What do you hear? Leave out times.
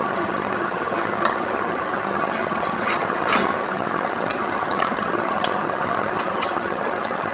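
Small cardboard box being opened by hand: scattered light clicks and taps of the flaps and tabs.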